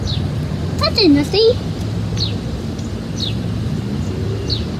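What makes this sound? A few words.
bird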